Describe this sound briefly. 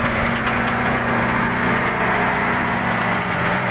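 Fishing boat's engine running steadily.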